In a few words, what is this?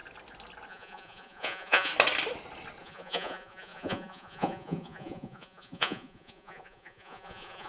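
coolant pouring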